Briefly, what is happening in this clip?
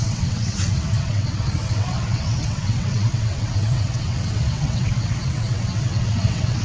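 Outdoor ambience.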